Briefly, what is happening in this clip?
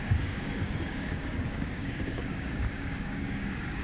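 Steady low rumble inside an Airbus A319 cabin just after landing.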